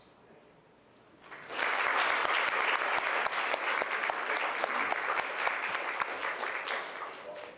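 Audience applauding. Dense clapping starts suddenly about one and a half seconds in, holds for about five seconds, then fades away near the end.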